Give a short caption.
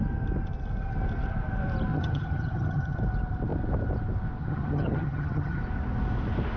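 Road and wind noise from a car driving along a city street, heard from a low outside camera mount.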